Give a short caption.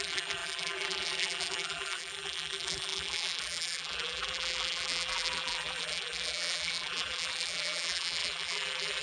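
Angle grinder with a thin cutting disc cutting through sheet steel: a loud motor whine that sags in pitch each time the disc bites into the cut and rises again as it eases off, over a steady hiss from the cut.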